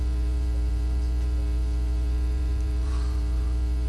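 Steady electrical mains hum: a low, unchanging buzz with a stack of higher overtones above it.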